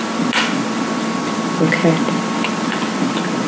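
Tarot cards handled and shuffled in the hands: one sharp card snap about half a second in, then a few faint clicks of the cards.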